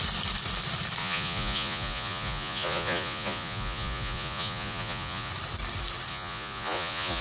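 Freshly added chopped onions sizzling in hot oil in a kadai: a steady frying hiss with scattered crackles that eases gradually, with a few sharper crackles near the end.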